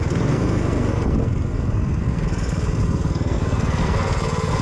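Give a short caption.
Go-kart's small gasoline engine running steadily under way, with wind noise on the onboard microphone.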